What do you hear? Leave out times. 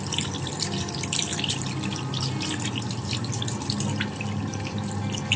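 Water running from a sink tap and splashing as a wet kitten is rinsed under the stream.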